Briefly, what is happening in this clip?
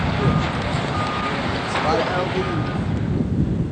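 Heavy earthmoving equipment at work: a backup alarm beeping in short, evenly spaced tones over a steady low engine rumble.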